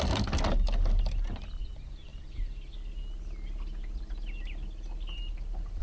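A brief noisy rustle about half a second in, then faint bird chirps over a low steady hum, with a sharp click near the end.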